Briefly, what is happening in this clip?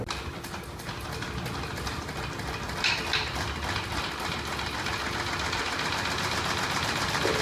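Battery-powered home-built flywheel and magnet crank engine running, its small electric motor turning the crank linkage and three stacked flywheels with a rapid, even mechanical clatter.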